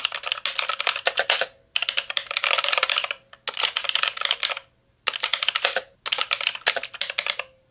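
Computer keyboard typing: quick runs of keystrokes with short pauses between them, typing out a terminal command.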